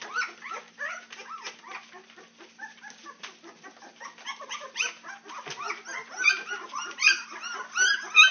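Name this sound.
puppies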